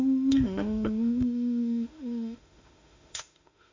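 A woman humming one long, steady note for about two seconds, then a short second note, with a single click a little after three seconds in.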